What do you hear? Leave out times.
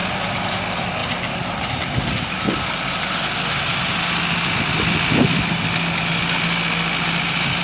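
Sonalika tractor's diesel engine running steadily under load, driving a rear rotavator through dry soil.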